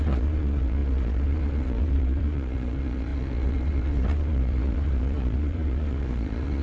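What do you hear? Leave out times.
Excavator diesel engine running steadily under hydraulic digging work, a constant low drone.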